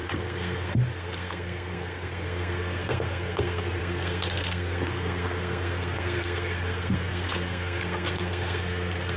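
Hands handling a cardboard card-deck box and a small paper guidebook: scattered light taps, rustles and page flicks, with a sharper knock about a second in. A steady low hum runs underneath.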